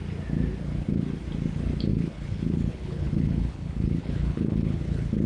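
Kitten purring softly, in low swells that come about twice a second as it breathes in and out.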